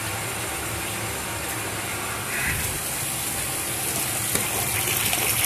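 Water gushing from a steam boiler's drain valve into a bucket, with a steady low rumble from the burner still firing. The boiler is being drained to drop the water below the low-water cutoff probe. The splashing hiss grows louder near the end.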